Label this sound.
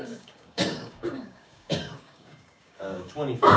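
cough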